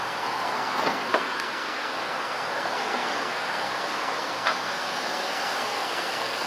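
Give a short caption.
Steady hiss of street traffic, with a few short sharp clicks or knocks scattered through it.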